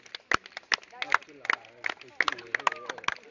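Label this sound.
clapping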